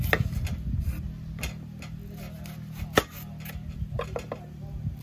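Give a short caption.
Onion being peeled and cut with a knife on a bamboo cutting board: dry skin rustling and a few sharp knocks of the blade on the board.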